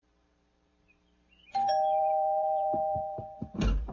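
Two-tone ding-dong doorbell chime, struck once, its two notes ringing on and slowly fading. Near the end come a few soft knocks and a louder thump as the front door is opened.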